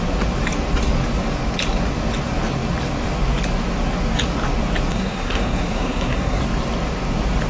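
Chewing food, with scattered small wet clicks and smacks from the mouth and fingers at the food, over a steady low hum.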